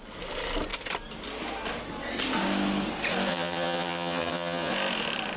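Industrial sewing machine stitching fabric, running in a steady burst of about three seconds from about halfway, preceded by a few sharp clicks.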